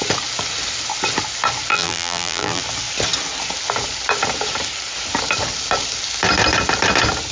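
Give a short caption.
Diced onion, celery and carrot sizzling in oil in a nonstick pot while a spatula stirs them, with scattered scrapes and taps against the pan over a steady sizzle.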